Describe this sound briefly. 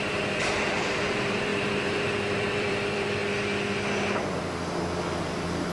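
Injection molding machine cycling a plastic bottle crate mold.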